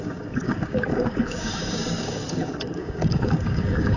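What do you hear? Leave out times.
Scuba diver breathing through a regulator.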